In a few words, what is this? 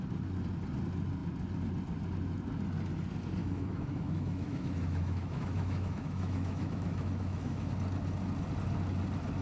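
combine harvester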